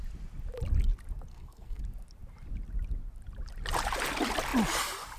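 Low rumble at first, then about four seconds in a loud splash lasting over a second as a released bull redfish kicks its tail at the surface and swims off from the angler's hands.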